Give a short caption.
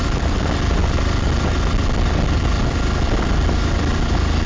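Engine of a vehicle driving at steady speed, heard loud from inside its cab as a deep steady hum with road noise.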